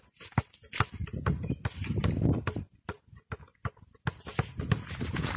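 Basketball dribbled on packed dirt: a run of repeated sharp thuds, about two to three a second. Louder rough noise comes in between about one and three seconds in and again from about four seconds on.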